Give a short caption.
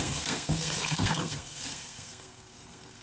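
Rustling and clattering of loose loudspeaker drivers and parts being rummaged through by hand, in two bouts after a short quiet start.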